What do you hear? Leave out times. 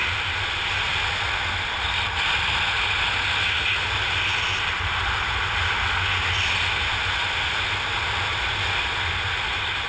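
Wind rushing over the camera microphone during parachute canopy flight: a steady low buffeting and hiss with no let-up.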